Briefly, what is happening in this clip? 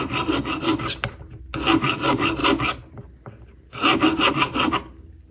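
Hand file rasping quickly back and forth across the edge of a metal ring band, in three runs of fast strokes with short pauses between them.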